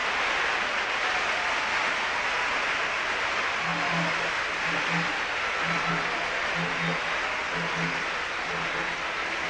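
Steady hiss-like wash of an old videotaped stage performance, with soft low orchestral notes pulsing in pairs about once a second from about four seconds in.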